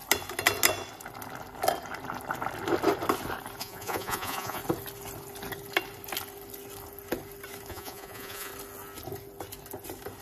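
Wet quinoa tipped from a mesh sieve into a stainless steel pot of simmering liquid, then stirred with a wooden spoon: splashing and bubbling, with occasional knocks of the spoon and sieve against the pot. A steady low hum sets in about a third of the way through.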